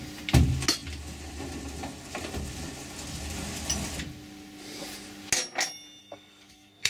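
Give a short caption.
Metal clinks and knocks of tooling and workpiece being handled on a Colchester Student metal lathe.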